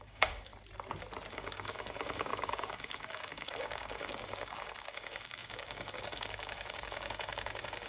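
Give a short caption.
Small battery-powered toy fan running.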